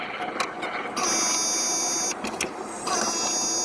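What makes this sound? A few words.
electric motor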